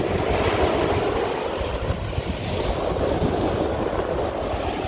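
Sea surf washing and breaking in the shallows, a steady rushing of water, with wind buffeting the microphone.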